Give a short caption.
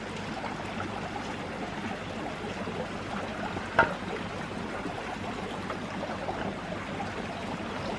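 Steady sound of running water from a small stream.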